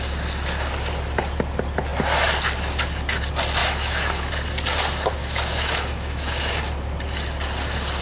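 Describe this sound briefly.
Rake and hand tools scraping and dragging through wet concrete, with many short scrapes and knocks, over a steady low hum.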